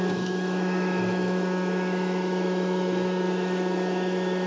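Hot-air popcorn popper running: its fan motor and blown air give a steady low hum with a rushing sound. The kernels are still heating in the chamber, with no popping yet.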